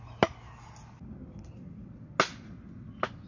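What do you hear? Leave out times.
A large curved iron blade chopping raw mutton on a wooden board.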